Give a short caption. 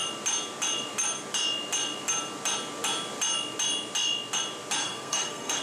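Hand hammer striking a red-hot steel bar on the edge of an anvil, each blow ringing, as the bar's end is scarfed for a forge weld.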